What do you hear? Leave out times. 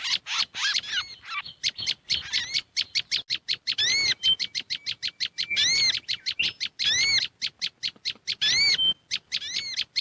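Bird-luring call track of small songbirds: a prenjak lumut tailorbird's agitated calls mixed with mangrove whistler and sunbird calls. It is a rapid string of sharp, repeated chirps in runs with short breaks between them.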